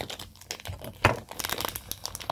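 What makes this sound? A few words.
plastic wrapper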